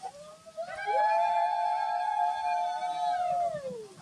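A long, high-pitched held tone lasting about two and a half seconds, rising as it begins and sliding down at the end.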